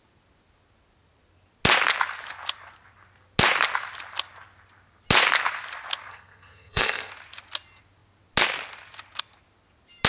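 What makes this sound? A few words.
rifle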